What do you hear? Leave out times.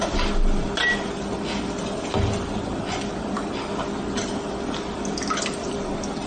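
A ladle scooping thick chili from a metal pot: soft scrapes, wet sounds and small clicks, with two sharper knocks of the ladle against the pot.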